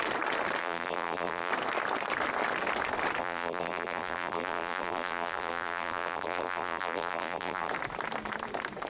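Large crowd applauding steadily, the clapping thinning and dying away near the end.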